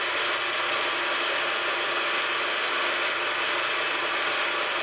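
Milling machine's end mill cutting a slot into the end of a metal bar, 1 mm deep per cut at 540 rpm: a steady cutting noise over the running spindle, with a fair bit of chatter.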